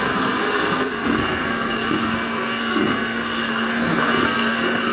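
Electric hand mixer running steadily at a constant pitch, its beaters working flour into an egg, oil and sugar mixture to make cake batter.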